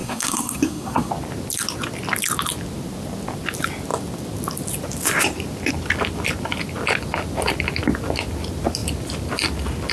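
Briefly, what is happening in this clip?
Close-miked chewing of soft strawberry crepe cake with cream: a steady run of many short mouth clicks and smacks.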